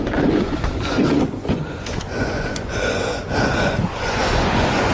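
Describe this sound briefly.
Wind buffeting the microphone over surf on a beach, with knocks and rustles of fishing gear being handled, including a white plastic box.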